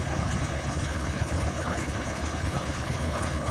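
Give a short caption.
John Deere 5100M tractor's four-cylinder diesel engine running steadily under load while a John Deere 450M round baler works hay behind it.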